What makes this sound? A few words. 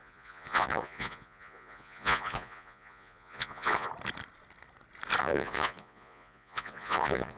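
water splash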